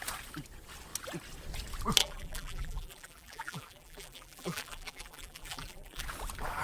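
Shallow muddy water splashing and trickling as fish are grabbed by hand, with the fish flapping and slapping in the water. The loudest splash comes about one and a half seconds in.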